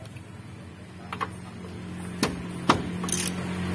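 Socket wrench working the bolts of a Mitsubishi L300's worn lower ball joint: a few sharp metal clicks and knocks, the loudest near the end, over a steady low hum.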